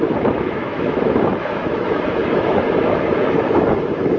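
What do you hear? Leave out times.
Boeing 777-300ER's GE90 jet engines giving a steady, loud low rumble as the airliner rolls out along the runway after touchdown, with wind buffeting the microphone.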